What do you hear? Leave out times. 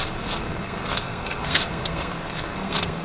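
Pink plastic hand trowel scraping and scooping at gravel and charred fire debris, about six short scrapes over a steady low background noise.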